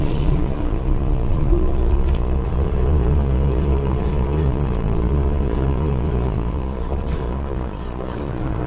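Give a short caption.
Scania R580 truck's V8 diesel engine running under way.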